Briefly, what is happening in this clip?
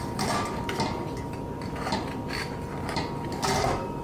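A butter knife scraping and clicking against the fluted rim of a metal torte pan as it is worked around the edge to loosen a baked cake.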